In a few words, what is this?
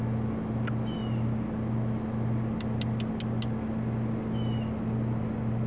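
peacock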